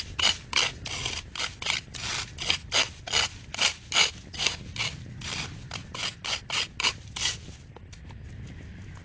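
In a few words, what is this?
hand tool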